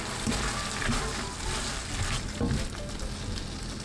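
Food sizzling in a hot frying pan while being stirred, with a few sharp scrapes and knocks of the spatula against the pan.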